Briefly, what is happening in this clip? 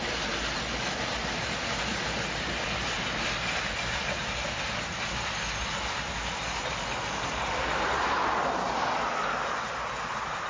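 Steam-hauled passenger train passing close by: the locomotive's rumble and the carriages' wheels rolling over the rails.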